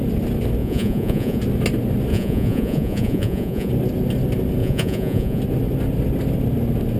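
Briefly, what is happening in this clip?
Subaru rally car at full speed on a gravel forest stage: the engine running hard under load over steady tyre and road noise, with scattered sharp clicks of gravel striking the car. Two in-car recordings of the same car on two passes of the stage are layered, one in each stereo channel.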